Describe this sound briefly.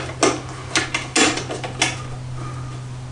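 Loose metal transmission parts clinking and rattling as they are handled and picked from a plastic parts bin.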